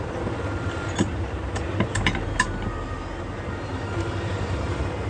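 Steady low background rumble, with a few light metallic clicks and clinks about a half to two and a half seconds in as a bench vice's jaws are wound open.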